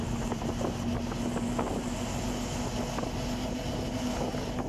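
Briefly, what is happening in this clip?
Vintage bus heard from inside while driving: a low engine and drivetrain rumble with a steady hum that rises slightly in pitch as it gathers speed, plus some air rush.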